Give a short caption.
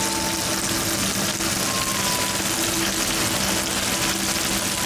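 Cornmeal-breaded fish fillets frying in shallow oil in a skillet on high heat.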